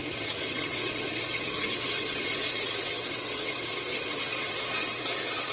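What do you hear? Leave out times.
Delta bandsaw running and cutting a rough-sawn walnut board: a steady motor hum with the hiss of the blade in the wood.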